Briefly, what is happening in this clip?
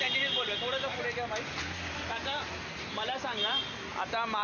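A man talking over street traffic noise.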